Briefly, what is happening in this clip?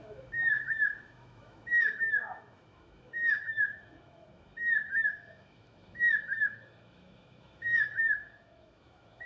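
Stork-billed kingfisher calling.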